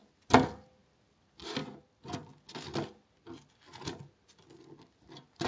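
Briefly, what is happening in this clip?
Cooked fish steaks being turned over by hand on a stainless steel wire rack in an air fryer drawer: a series of soft knocks and scrapes.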